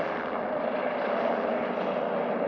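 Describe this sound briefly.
Bell 407 helicopter departing: the whine of its Allison 250 turboshaft engine and the noise of its four-blade rotor as it lifts off and climbs away.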